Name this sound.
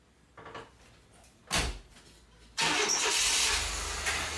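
truck engine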